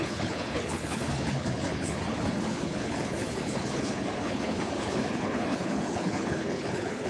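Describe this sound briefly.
Union Pacific freight cars (hoppers, boxcars and tank cars) rolling past close by.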